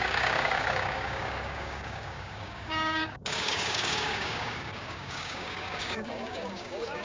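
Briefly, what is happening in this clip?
Engines of a slow convoy of tractors and farm vehicles running past.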